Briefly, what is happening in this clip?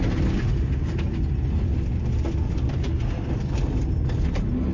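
Rally car engine heard from inside the cabin, revving up and easing off through the gears as the car runs a gravel stage. Sharp clicks of gravel strike the car throughout.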